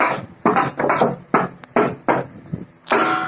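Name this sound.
metal plate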